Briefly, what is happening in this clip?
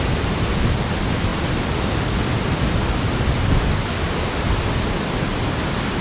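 Rain-swollen mountain stream in spate, white water rushing steadily over rocks.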